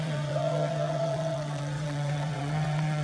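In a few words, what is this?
chainsaw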